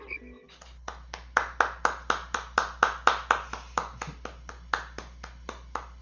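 An acoustic guitar's last chord dies away, then one person claps steadily, about four claps a second, heard over a video call.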